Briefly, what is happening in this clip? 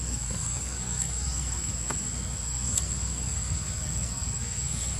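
Steady high-pitched insect drone in the surroundings, over a low rumble, with a few faint ticks.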